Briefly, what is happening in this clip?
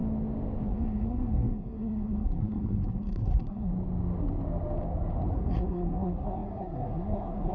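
Honda Civic Type R FK8's 2.0-litre turbocharged four-cylinder engine pulling hard, heard from inside the cabin over loud tyre and wind noise.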